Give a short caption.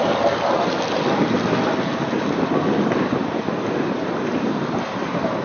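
Wind buffeting the microphone: a steady rushing noise that wavers in loudness.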